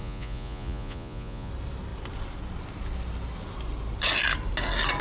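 Chanterelle cream sauce simmering in a cast-iron pot on a grill side burner, a faint steady hiss. About four seconds in, loud scraping strokes begin as a spoon stirs the pot.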